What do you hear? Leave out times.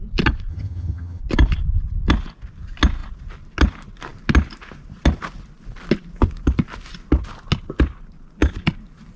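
Hand digging tools striking hard, stony ground.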